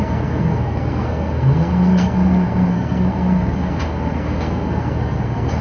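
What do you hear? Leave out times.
Small plastic figure pieces clicking and rattling as they are handled and fitted together.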